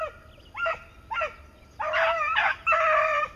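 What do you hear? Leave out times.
Beagles baying as they run a scent trail.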